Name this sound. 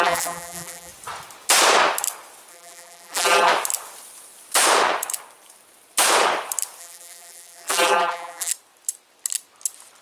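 revolver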